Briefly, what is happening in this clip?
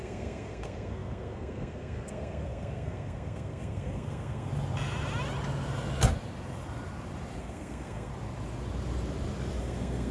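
1967 Chevrolet Camaro SS's V8 idling steadily.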